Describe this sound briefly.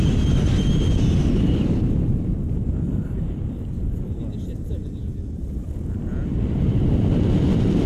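Wind buffeting the microphone of a camera on a paraglider in flight: a loud, rough rumble that rises and falls in gusts.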